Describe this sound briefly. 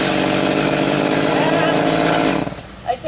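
Two-stroke chainsaw being throttled up again and again as it cuts, the engine pitch rising and falling, dropping back to idle between runs.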